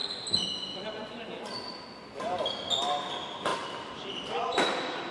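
Badminton rally in a reverberant gym: sharp racket strikes on the shuttlecock about once a second, with court shoes squeaking on the hardwood floor between hits.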